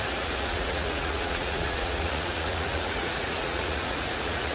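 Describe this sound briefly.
Creek water rushing over rocks in shallow rapids: a steady, even rush of whitewater, with a low rumble that swells and fades a few times.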